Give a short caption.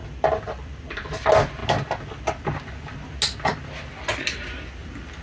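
Scattered light clicks and knocks of airsoft rifle parts being handled during disassembly.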